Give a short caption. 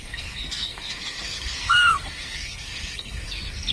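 Small birds chirping steadily in short falling notes.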